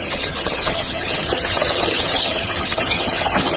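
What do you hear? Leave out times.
Elephant foot yam fritters sizzling and crackling in shallow hot oil in a steel wok: a steady spitting hiss full of tiny pops.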